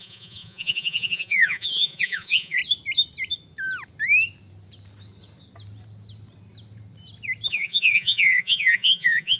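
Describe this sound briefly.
Common iora (cipoh, known to keepers as sirtu) singing: repeated bursts of rapid, sharp, downward-sweeping chirps broken by short held whistled notes.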